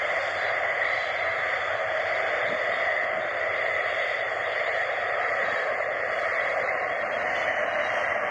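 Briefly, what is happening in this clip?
Panavia Tornado jets taxiing past, their twin RB199 turbofan engines giving a loud, steady, even rush of jet noise.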